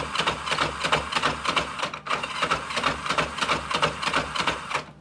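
Electric starter cranking a Kawasaki GPZ500 parallel-twin engine that is completely blown up, with a fast, rhythmic mechanical clatter that cuts off about five seconds in.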